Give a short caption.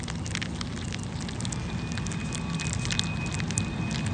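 Leafcutter bees chewing through the caps of their cocoons as they hatch: a faint, irregular scatter of tiny crackling clicks over a low steady rumble.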